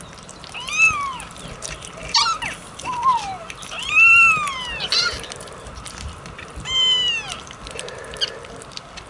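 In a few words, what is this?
kitten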